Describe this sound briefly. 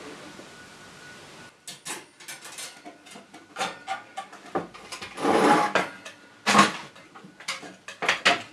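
Metal clinks, knocks and rattles of a steel wire oven shelf being worked in a bench vice.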